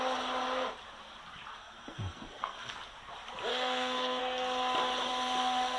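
Small electric water-jet drive of an RC jet boat whining at a steady pitch, with water rushing around the hull. It cuts out about a second in, leaving fainter water sounds, and spins quickly back up to speed nearly four seconds in.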